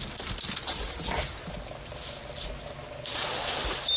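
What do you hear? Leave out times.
Cast net thrown from a boat: a few light rattles and a brief swish.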